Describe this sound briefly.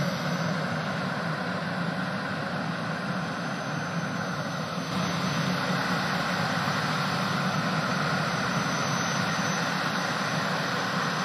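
Gas turbine engine of a 1968 Lotus Type 56 Indy car starting up.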